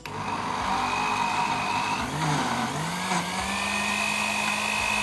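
Philips countertop blender switched on and running, its motor whining as it blends a thick fish-ball paste of tongkol fish, tapioca flour and ice water. The motor's pitch sags briefly about halfway, then steadies.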